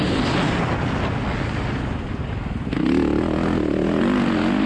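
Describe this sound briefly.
Motocross bike engine revving up and backing off over and over as the rider accelerates, shifts and slows around the track, with heavy wind rush on the helmet-mounted camera.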